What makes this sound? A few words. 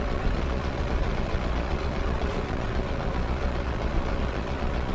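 bus engine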